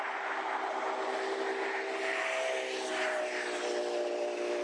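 A horn sounding a held chord of several steady tones. It comes in about one and a half seconds in over loud rushing noise.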